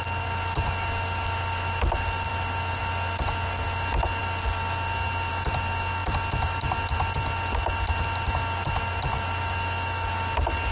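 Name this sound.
computer mouse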